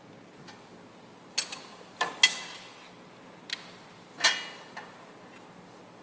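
Metal tabernacle door and gold altar vessels being handled: a handful of sharp metallic clicks and clinks, the loudest about two and a half and four and a half seconds in with a short bright ring.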